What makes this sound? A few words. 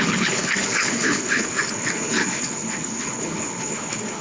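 dog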